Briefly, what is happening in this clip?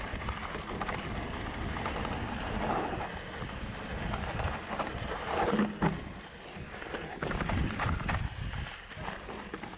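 Electric mountain bike descending a loose dirt and rock trail: a continuous rumble of wind on the camera's microphone and tyres over gravel, with frequent knocks and rattles from the bike going over stones.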